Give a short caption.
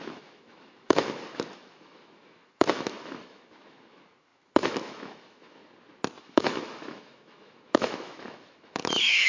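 A 52-shot consumer firework cake firing.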